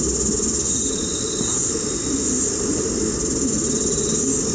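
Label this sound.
insect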